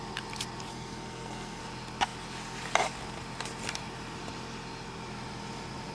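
Off-road SUV's engine running at a steady low crawl over boulders, with a few sharp clicks and knocks, the loudest about two and a half seconds in.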